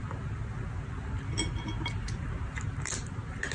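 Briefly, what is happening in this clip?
A cat eating dry kibble from a ceramic plate: a handful of short, sharp crunches spread irregularly through, over a faint low hum.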